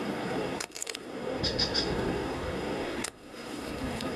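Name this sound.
airsoft rifle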